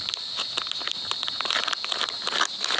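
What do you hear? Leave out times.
Foil-lined freeze-dried meal pouch crinkling and crackling with dense irregular clicks as it is handled and torn open, over a steady high drone of insects.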